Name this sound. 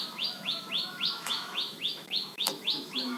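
bird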